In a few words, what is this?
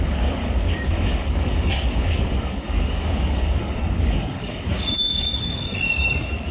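train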